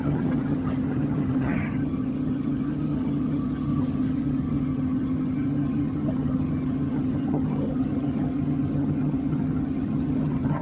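Outboard motor of a wooden river longboat running at a steady cruising speed: a constant low drone that holds one pitch.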